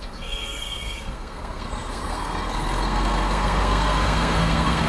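City bus passing in traffic, its engine rumble building over the first few seconds, with a brief high squeal about half a second in.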